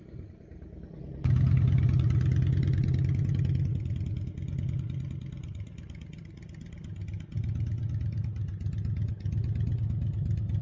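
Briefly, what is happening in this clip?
Motorcycle engine running steadily at low speed.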